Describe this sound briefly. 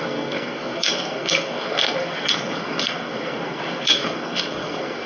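Close-miked chewing of fried pork chops and grits.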